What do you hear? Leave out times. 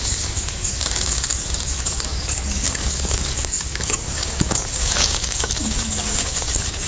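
A wet long-tailed shrike fluttering and shaking its feathers after a bath.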